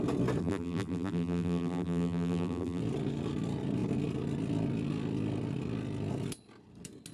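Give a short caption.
Two Beyblade Burst tops, Vanish Fafnir and Rage Longinus, spinning and clashing in a clear plastic stadium: a loud, steady rattling whir with rapid clicks.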